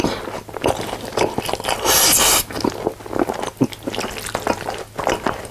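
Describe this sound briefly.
Close-miked eating sounds: wet chewing and crunching of sauced fried chicken, with constant sticky mouth clicks. Several louder noisy stretches break through.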